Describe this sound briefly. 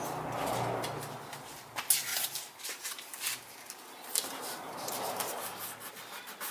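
Handling noise: scattered light clicks and rubbing as parts are worked by hand.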